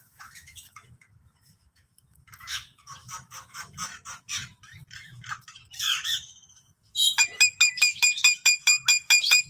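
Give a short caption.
Mixed aviary birds calling: scattered short chirps and squawks.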